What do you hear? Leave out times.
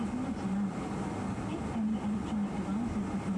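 Boeing 777-300 cabin noise during pushback: a steady rushing drone with a low hum that wavers up and down in pitch.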